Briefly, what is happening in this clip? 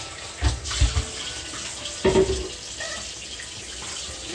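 Water, chocolate and piloncillo boiling in a stainless steel stockpot, a steady bubbling hiss.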